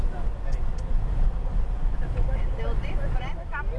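Moving car heard from inside the cabin: a steady, loud low rumble of engine and tyres on the road, with faint voices underneath.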